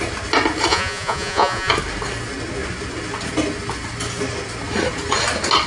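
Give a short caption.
Serrated knife sawing through a crusty, sesame-topped brioche, with several sharp taps and clicks as the blade meets the plate beneath.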